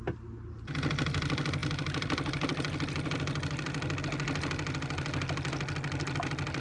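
A small boat's electric trolling motor running steadily. About a second in it gets louder and fuller and then holds steady.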